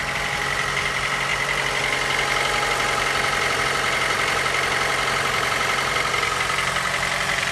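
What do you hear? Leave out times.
Honda Accord's 1.8-litre four-cylinder engine idling steadily, heard close up with the hood open.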